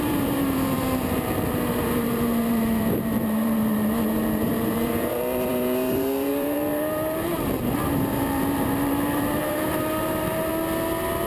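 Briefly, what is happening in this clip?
Sport motorcycle engine heard from onboard at track speed, its pitch rising and falling as the bike accelerates and slows.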